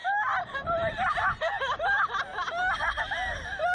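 Two girls laughing hard in quick, high-pitched bursts, one burst after another.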